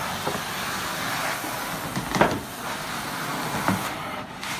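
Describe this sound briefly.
Carpet-cleaning extraction wand pulling water and air out of the carpet as it is drawn across it, a steady rushing suction noise. A few knocks come through it.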